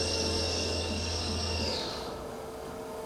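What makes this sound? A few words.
CNC live tool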